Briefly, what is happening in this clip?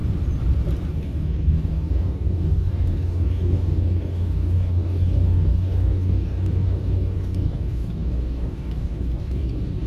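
Steady low rumble of a car being driven, heard from inside the cabin, with the hiss of tyres on a wet road.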